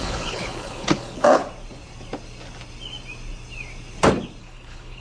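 A few separate sharp knocks, the loudest about one and a half seconds in and another near four seconds, over a faint background rush that fades early on.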